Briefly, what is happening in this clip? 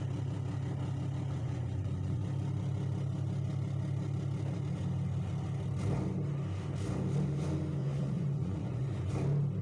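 Cummins turbo-diesel engine of a third-generation Ram pickup running loud and steady while the truck is moved slowly.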